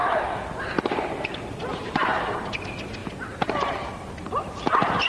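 Tennis rally: a racket hits the ball about five times, roughly once a second, each shot with a short loud grunt from the player hitting it.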